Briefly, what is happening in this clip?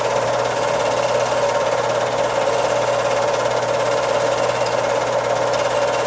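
Home-movie film projector running steadily: an even, unbroken mechanical running noise from the projector's motor and film transport, the only sound on an otherwise silent film.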